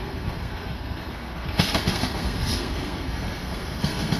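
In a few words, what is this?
train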